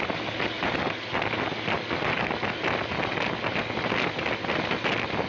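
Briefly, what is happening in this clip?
Wind buffeting the microphone held out of a moving bus's window, over the steady drone of bus engines and tyre noise at motorway speed.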